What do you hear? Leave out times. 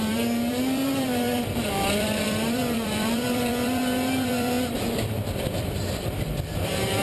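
Rally car engine heard from inside the cabin, driven hard: its note climbs and drops again and again as the driver shifts up and down through a sequential gearbox.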